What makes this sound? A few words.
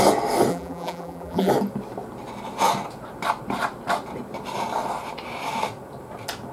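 slurping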